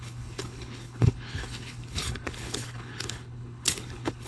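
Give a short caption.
Trading cards being handled: cards sliding and flicking against one another in a stack and a card being slipped into a soft plastic penny sleeve, heard as faint scattered clicks and rustles. A steady low hum runs underneath.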